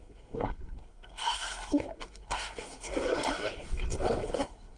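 Broth slurped from a tilted stainless steel bowl in several noisy drawn-out pulls, the loudest about four seconds in, with the metal bowl clinking and knocking in between.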